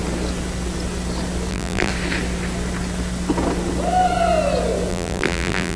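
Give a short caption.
A jai-alai pelota striking the hard court during a rally.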